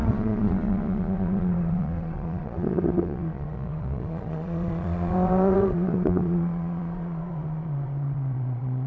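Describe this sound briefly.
BMW S 1000 XR's inline-four engine through a Cobra slip-on exhaust with the dB killer removed, under way. The revs climb and drop through several gear changes, with sharp cracks at some of the upshifts.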